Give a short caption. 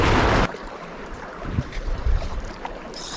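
Fast, shallow mountain river rushing loudly.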